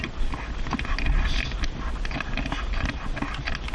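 Thule jogging stroller rattling and clicking as it is pushed at a run over tarmac, with a low knock a little over a second in and wind rumbling on the microphone.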